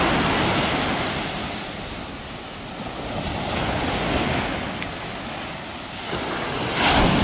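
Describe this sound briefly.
Heavy Gulf of Mexico surf breaking and washing up the beach.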